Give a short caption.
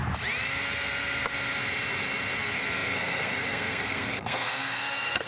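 Ridgid cordless drill/driver driving screws through a headlight housing into a plastic golf cart nose.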